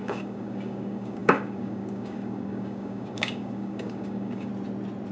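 Slices of smoked sausage dropped into the seasoned liquid in a slow cooker: three short sounds, the loudest about one and a half seconds in, over a steady low hum.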